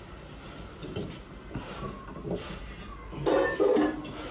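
A fork clinking and scraping against a small stainless steel saucepan as instant noodles are stirred, with a cluster of louder clinks about three seconds in.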